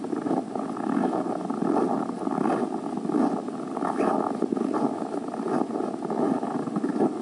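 Steady rustling and crunching from someone walking through snow while carrying the camera, with handling noise on the microphone.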